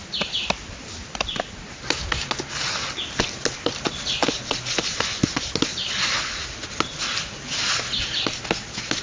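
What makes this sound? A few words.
mud patting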